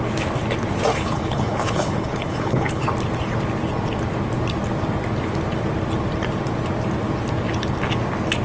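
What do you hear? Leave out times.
A cat chewing and biting small pieces of fish taken from fingers, with faint, scattered wet mouth clicks over a steady low hum.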